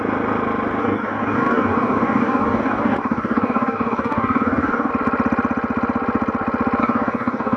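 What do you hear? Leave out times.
KTM 640 Adventure's single-cylinder engine running as the motorcycle rides through rutted snow.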